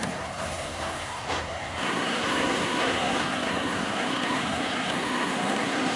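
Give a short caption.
Diesel engine of a Doosan DX225LC tracked excavator running.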